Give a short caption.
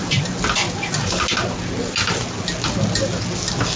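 A metal spatula and skewer clicking, tapping and scraping against the metal trays of a hot plate in irregular sharp strikes.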